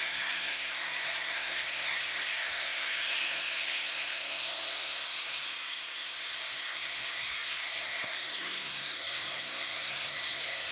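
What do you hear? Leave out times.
Angle grinder running steadily as its disc cuts the car's plastic undertray.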